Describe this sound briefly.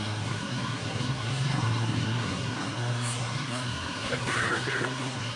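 A steady low hum over broad background noise, with faint, indistinct voices and no clear speech.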